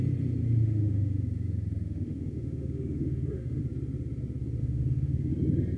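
CFMoto NK motorcycle engine running while riding slowly. It eases off in the middle and picks up again about four and a half seconds in.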